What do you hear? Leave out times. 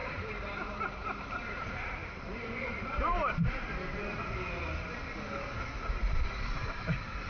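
Outdoor race-side crowd noise with indistinct voices.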